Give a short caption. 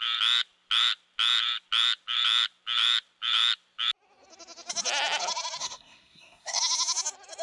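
A run of animal calls.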